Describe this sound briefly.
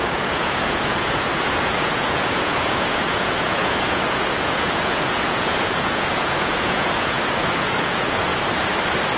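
Huka Falls: a large volume of river water thundering over the falls and churning in the pool below, a steady, unbroken rush.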